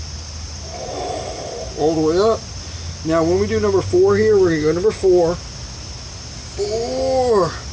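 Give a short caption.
A man grunting and groaning with effort as he pushes through a set of ring dips: about eight separate strained vocal sounds, some short, some drawn out with a falling or wavering pitch.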